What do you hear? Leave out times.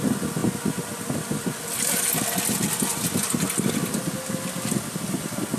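Cloth strips of an automatic car wash's hanging curtain slapping and rubbing across a car's windshield, heard from inside the car as rapid, irregular thuds over a steady machinery hum.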